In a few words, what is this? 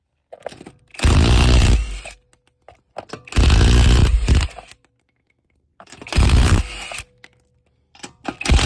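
impact wrench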